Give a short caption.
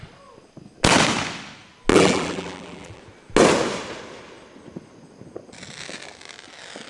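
Four loud fireworks explosions.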